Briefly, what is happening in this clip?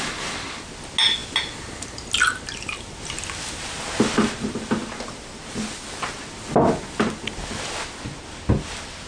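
Scattered clinks of glass and tableware in a quiet room.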